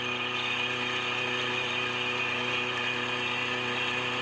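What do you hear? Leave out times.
Mini milling machine running.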